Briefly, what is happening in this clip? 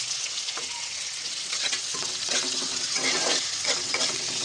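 Sliced onions sizzling in hot oil in a karahi, stirred with a metal spatula.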